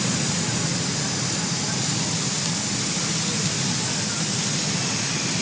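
Steady outdoor background noise: an even hiss with a low rumble underneath, with no distinct calls or knocks.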